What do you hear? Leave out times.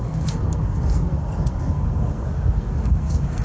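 Outdoor ambience: an uneven low rumble of wind on the microphone, with scattered faint clicks and crackles.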